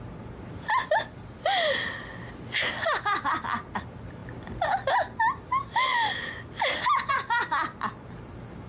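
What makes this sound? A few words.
laughter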